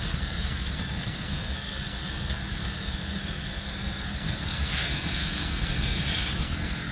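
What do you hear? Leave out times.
Ducati sport bike's engine running hard at freeway speed under a steady rush of wind noise.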